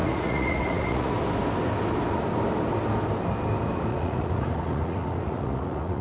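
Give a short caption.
MTR M-Train electric multiple unit pulling out of an underground platform, its wheel and running noise passing close by and slowly fading as the last car leaves.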